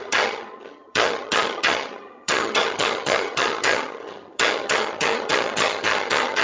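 Body hammer striking a welded seam in thin steel sheet against a flat dolly held behind it, in runs of quick, ringing blows about four or five a second with short pauses. This is planishing, hammer-on-dolly, which stretches the shrunk weld back out and straightens the heat-distorted panel.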